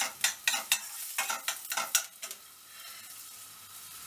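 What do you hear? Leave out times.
Chopped green peppers sizzling in oil in a stainless-steel frying pan while a metal spoon stirs them, clicking and scraping rapidly against the pan.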